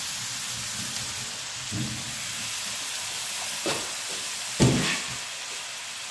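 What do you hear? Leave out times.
Steaks sizzling steadily in hot oil in a cast iron skillet.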